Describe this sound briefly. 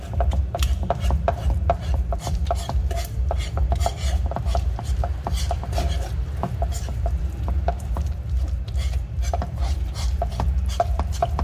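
Wire whisk scraping and rasping against a nonstick frying pan as flour is beaten into hot melted margarine, milk and water, the mix clumping into choux dough. A steady low hum runs underneath.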